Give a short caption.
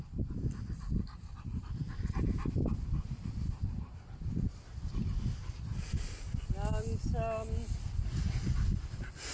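A German Shepherd-type dog panting while it walks on the lead, over a loud, uneven low rumble.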